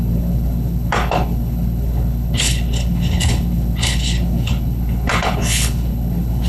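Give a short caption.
Scattered light clicks and ticks from handling a Prusa MK3S+ 3D printer: its control knob is pressed and filament is pushed by hand into the extruder.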